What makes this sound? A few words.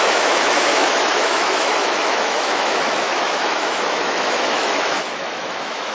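ocean waves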